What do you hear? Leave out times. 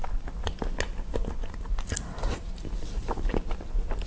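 Close-miked eating sounds as spoonfuls of soft cream jar cake are eaten: chewing and sharp mouth clicks, with a metal spoon scooping in a glass jar.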